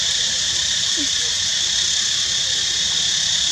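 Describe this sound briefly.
Steady, continuous insect chorus, a high even drone that does not let up, with faint voices in the background.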